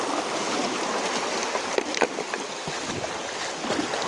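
Water of a shallow, rocky stream rushing steadily over stones, with two brief sharp sounds about two seconds in.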